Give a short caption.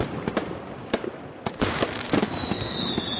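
Fireworks display: aerial shells bursting in a dense run of bangs and crackling pops.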